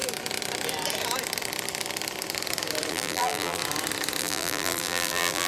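An engine running steadily at idle, a continuous even hum, with faint voices in the background.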